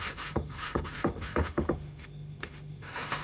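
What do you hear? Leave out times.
Hands shaping and pressing dough balls on a floured wooden board: soft rubbing and scraping with irregular light taps on the wood.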